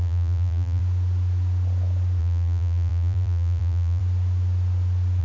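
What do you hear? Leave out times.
A steady low pure tone, a drone held unchanged without a break.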